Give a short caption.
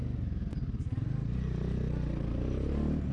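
Bajaj Dominar 400's single-cylinder engine running loud with its exhaust silencer removed, pitch rising and falling with the throttle at low speed.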